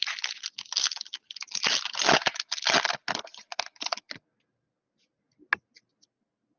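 Foil wrapper of a trading-card pack crinkling and tearing open as the cards are pulled out, a dense crackle for about four seconds. About a second later there is one light tap.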